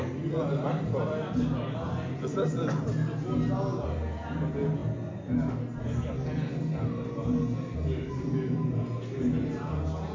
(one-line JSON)
{"title": "berlin, weydingerstraße: bar - the city, the country & me: bar people", "date": "2011-08-06 03:43:00", "description": "the city, the country & me: august 6, 2011", "latitude": "52.53", "longitude": "13.41", "altitude": "44", "timezone": "Europe/Berlin"}